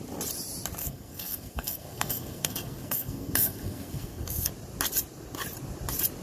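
Metal putty knives scraping wood putty off one another in a series of short, sharp, irregular strokes.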